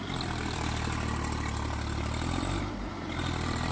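Swaraj 744 FE tractor's three-cylinder diesel engine running steadily and loud while the tractor is bogged in deep mud. Its note dips briefly about three seconds in, then picks up again.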